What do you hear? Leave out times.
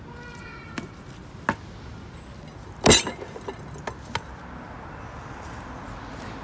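Kitchen utensils and dishes knocking and clinking during food preparation: about a dozen separate sharp knocks at irregular intervals, four or five of them much louder than the rest.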